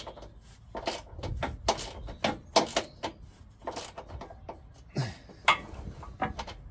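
Irregular metallic clicks and knocks of a spanner working a nut on a van's front lower control arm mounting as it is tightened, about one or two a second, over a steady low rumble.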